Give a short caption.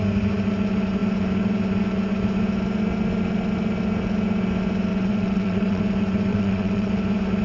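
Multirotor drone's electric motors and propellers humming steadily in flight.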